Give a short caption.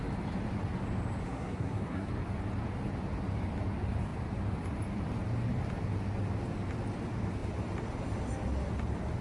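Steady street traffic noise: a continuous low rumble of passing road vehicles.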